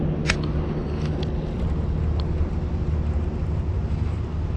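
A sharp click about half a second in, then a few faint ticks, from a baitcasting reel as a lure is cast and the reel is engaged. A steady low motor hum runs underneath.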